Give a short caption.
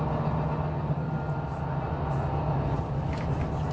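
Volvo B9TL double-decker bus under way, heard from inside the passenger saloon: its 9.3-litre six-cylinder diesel gives a steady low hum over even road and tyre noise.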